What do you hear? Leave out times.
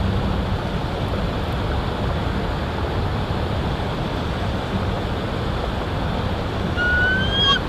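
Steady rushing wind noise.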